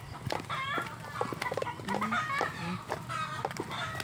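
Birds calling in many short, repeated curved calls, with scattered sharp clicks of footsteps on a dirt and stone path.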